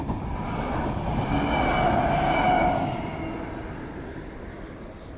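A passing vehicle that swells to its loudest about one and a half to two and a half seconds in and then fades away, with a steady whine running through it.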